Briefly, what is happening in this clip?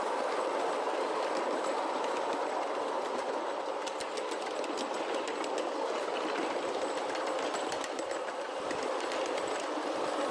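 Ride-on scale GE23 locomotive and riding car rolling along a miniature railway, a steady rolling rumble of wheels on rail with scattered clicks as the wheels pass rail joints.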